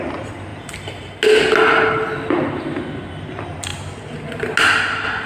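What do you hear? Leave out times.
Teeth biting and snapping pieces off the rim of a fired terracotta clay pot: a series of sharp cracks.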